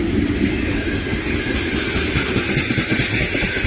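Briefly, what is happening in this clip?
An electric train passing close by.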